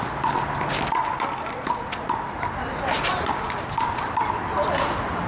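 Rubber handball being hit by hand and bouncing off a concrete wall and court during a doubles rally: a quick run of sharp pops, each with a short ringing ping, about nine over the first four and a half seconds, then fewer.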